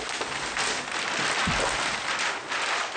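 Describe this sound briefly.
Wrapping paper being unrolled and handled: a continuous paper rustle and crinkle with frequent sharp crackles.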